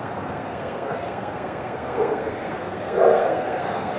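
A dog barks twice over the steady murmur of a large, busy show hall: a short bark about two seconds in, then a louder one about a second later.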